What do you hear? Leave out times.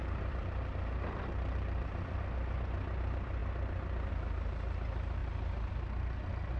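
1963 McCormick IH B414's 2.5-litre four-cylinder diesel engine running steadily, with a strong low hum.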